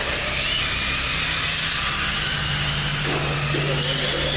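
Tamiya radio-controlled model cars racing, their electric motors whining in pitch lines that slowly rise and fall as they speed up and slow down, over the hiss of tyres on concrete.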